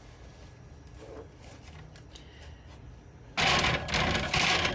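A metal casting mold knocked twice against a metal sheet pan to turn out freshly poured silver arrowheads. There is a loud clatter about three and a half seconds in, then a sharper knock a second later.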